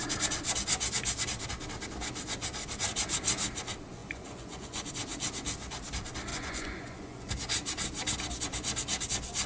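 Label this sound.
felt-tip pen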